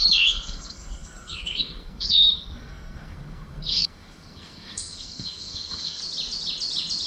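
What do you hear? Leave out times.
Songbirds singing: high, rapid trills and several sharp downward-slurred chirps.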